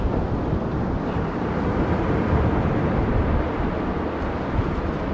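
Steady wind rushing over the microphone, with surf on the beach behind it: an even, fairly loud roar, heaviest in the low end.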